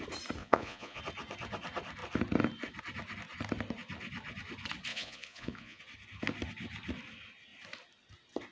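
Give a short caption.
Colouring on paper: quick back-and-forth scratching strokes rubbing over the sheet as the shape is filled in, with a few brief louder taps.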